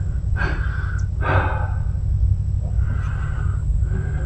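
A man's slow breathing close to the microphone, four or five soft breaths about a second apart, over a low steady rumble.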